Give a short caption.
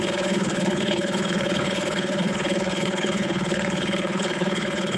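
Milling machine running with a 10 DP gear cutter while cutting the teeth of a 13-tooth gear: a loud, steady whine with several tones.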